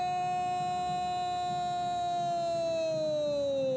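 A Portuguese-language TV football commentator's long, sustained goal cry, "Goool", held as one loud note that slowly falls in pitch over the last couple of seconds.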